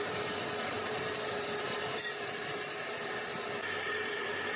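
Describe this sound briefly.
Large manual lathe turning the rim of a big spoked gear blank: the cutting tool scrapes steadily against the rotating metal over the machine's running noise, with a held whine and a couple of light clicks.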